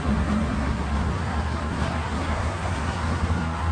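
2016 Honda Pilot's 3.5-litre V6 idling steadily: a low rumble with a steady hum over it.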